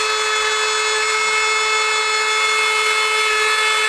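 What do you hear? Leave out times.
CNC engraving spindle with a 1.5 mm four-flute carbide end mill cutting lettering into an aluminium plate: a steady high-pitched whine over a hiss, dipping briefly in pitch a couple of times.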